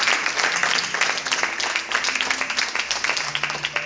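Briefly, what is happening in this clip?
Audience applauding.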